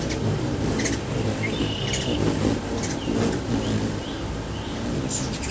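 Hummingbirds at a nectar feeder giving short, high chips and twitters every second or so, with one brief steady high note about one and a half seconds in, over a steady low hum.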